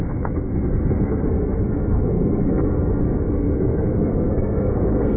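Muffled, low rumble of sea water washing and splashing around a camera held at the waterline, dull and without any high sounds.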